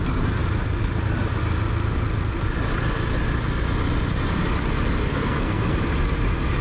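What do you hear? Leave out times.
Motorcycle engine running steadily while riding, its note rising and falling a few times, over a constant rush of wind and road noise.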